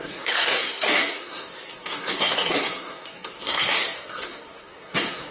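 A series of short, irregular creaks and knocks, like things being handled and shifted, about five or six of them.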